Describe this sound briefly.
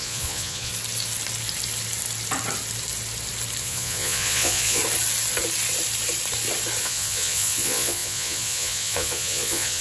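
Sliced onions sizzling in hot coconut oil.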